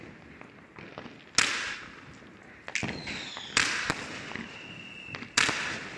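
Aerial fireworks going off, a sharp bang every second or so, about five in all, over continuous crackling of sparks. A brief whistle near the middle.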